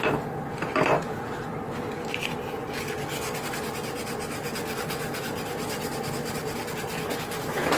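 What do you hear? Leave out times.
Hand work on a doll part at a table: rubbing and scraping, with a handful of sharp knocks as wooden-handled carving tools are picked up and set down. A steady low hum runs underneath.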